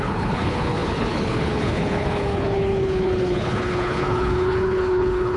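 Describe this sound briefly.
Sport motorcycle engine pulling hard on a race track, recorded onboard under heavy wind noise; the engine note rises and falls with throttle and gear changes.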